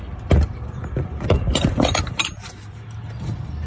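Handling noise from a phone being propped up to record: a few sharp clicks and knocks, the loudest about one and a half seconds in, followed by small clinks over the next second.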